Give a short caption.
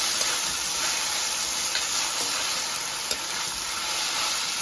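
Vegetables and soy sauce sizzling steadily in a frying pan while being stirred.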